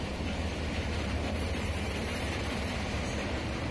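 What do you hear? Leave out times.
Freight train of container flat wagons rolling past, a continuous rumble of steel wheels on the rails.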